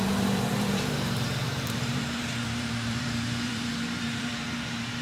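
International 4300 box truck's diesel engine running as the truck drives away, a steady hum that slowly fades.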